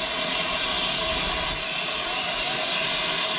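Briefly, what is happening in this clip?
A GWR tank steam locomotive's whistle sounds one long steady note over hissing steam.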